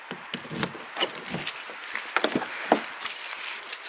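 Handling noise from a handheld camera being moved about in the dark: a run of irregular small clicks and rustles, a little busier after the first half second.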